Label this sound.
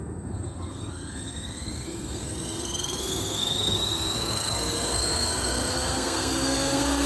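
RC helicopter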